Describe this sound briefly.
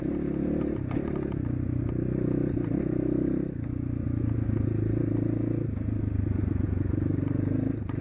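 Asian Beast 250 dirt bike's engine running loud under way, its note rising and falling with the throttle and dipping briefly several times.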